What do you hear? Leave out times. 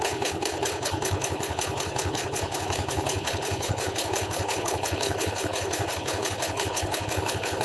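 Singer Heavy Duty 4432 sewing machine running on its motor at a steady speed, stitching through leather in a fast, even rhythm of needle strokes.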